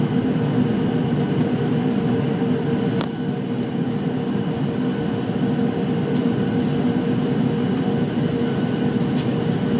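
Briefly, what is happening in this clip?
Steady cabin noise of a jet airliner on final approach, heard inside from a window seat beside the engine: a constant rush of engine and airflow with a steady low hum.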